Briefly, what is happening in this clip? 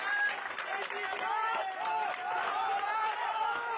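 A crowd cheering and shouting in many overlapping voices, with dense clapping that keeps on steadily.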